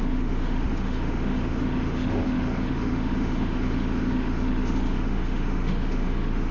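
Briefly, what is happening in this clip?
A motor running with a steady, even hum and a fixed low tone, with faint scattered clicks over it.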